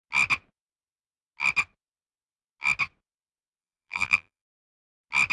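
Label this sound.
frog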